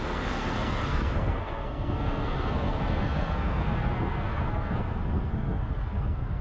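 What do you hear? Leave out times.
Heavy diesel tow truck idling with a steady low rumble.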